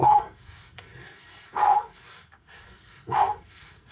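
Three short, forceful exhalations of effort from a person doing crunch-type exercise, evenly spaced about a second and a half apart.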